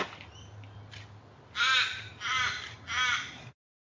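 A crow cawing three times, loud harsh calls about half a second each and evenly spaced, after a sharp click just after the start. The sound cuts out abruptly near the end.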